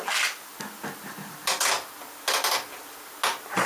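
Irregular clicks and knocks of handling, coming in four short clusters, as hands and a hand-held camera move about among plastic pipe fittings and equipment.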